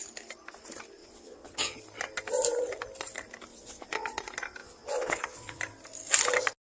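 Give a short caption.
Irregular rustling and crackling with scattered light clicks, the kind of sound made by handling things or pushing through dry vegetation close to the microphone.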